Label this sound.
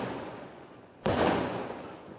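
fireworks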